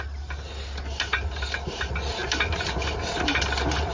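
Stationary diesel pump engine being hand-cranked: a rasping, rubbing turning noise with scattered clicks that slowly grows louder. The owner calls the engine faulty.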